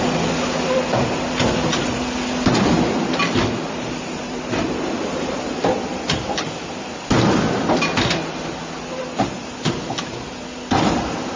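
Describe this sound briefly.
CJ200Z CNC plate punching machine punching square holes through metal plate.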